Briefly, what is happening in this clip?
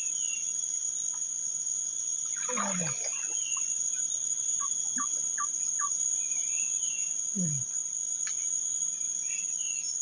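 Steady high-pitched insect drone, with short faint bird chirps scattered through it.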